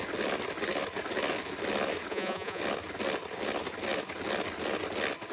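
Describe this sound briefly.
Electric hand mixer running, its wire beaters whipping a runny pie filling in a plastic bowl.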